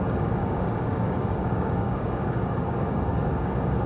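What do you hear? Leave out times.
Car driving along an old asphalt track, heard from inside the cabin: a steady rumble of tyres and engine.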